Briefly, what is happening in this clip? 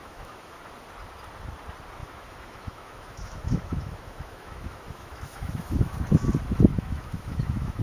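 Steady outdoor hiss.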